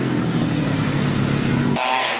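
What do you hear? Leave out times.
Motorcycle engines running on a supermoto track; one engine note falls steadily in pitch.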